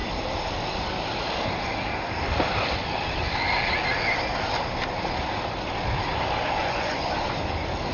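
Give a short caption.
Electric 1/8-scale RC off-road buggies running on the track amid a steady rushing background.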